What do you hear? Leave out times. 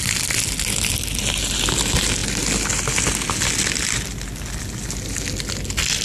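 Plastic bubble wrap crinkling and crackling as fingers and long nails rub, scratch and squeeze it close to the microphones, a dense stream of small crackles.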